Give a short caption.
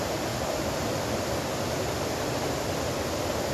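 Steady rush of whitewater in a fast, rocky stream tumbling over boulders below a waterfall.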